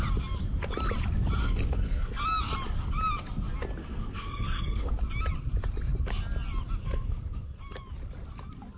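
Geese honking, a string of short calls repeating for about seven seconds, then fading. A steady low rumble runs underneath.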